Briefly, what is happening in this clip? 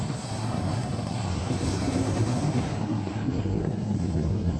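Steady ocean surf washing over a rocky reef shelf, mixed with wind buffeting the microphone as a loud, uneven low rumble.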